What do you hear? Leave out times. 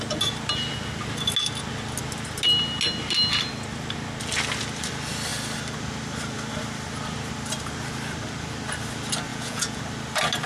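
Metal parking-brake shoes and spring hardware clinking and tapping in irregular, sharp clicks as they are handled and fitted against a rear brake backing plate.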